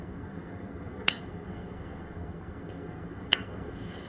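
Two sharp clicks about two seconds apart from eating fried fish close to the microphone, over a low steady hum.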